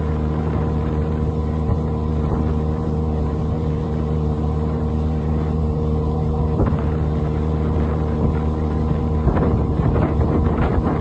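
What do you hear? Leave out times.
Boat motor running steadily at speed on the water.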